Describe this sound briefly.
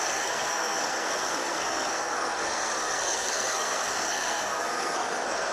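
Caterpillar D8T dozer's C15 ACERT diesel engine running steadily under load while the dozer works, heard close to the exhaust stack.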